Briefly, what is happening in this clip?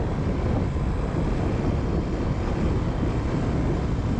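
Dirt bike engine running while riding a rough gravel track, recorded on the bike under a dense low rumble of ride and wind noise.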